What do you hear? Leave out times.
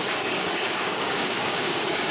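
Big Thunder Mountain Railroad mine-train roller coaster running along its track, a steady rattling rush heard from on board the front car.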